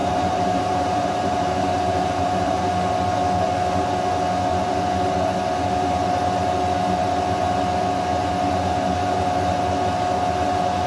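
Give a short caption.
Jiccoda L1 10-watt blue laser engraver at work inside its fume enclosure, its cooling fans and the enclosure's server exhaust fan running together: a steady whir with one high tone held through it.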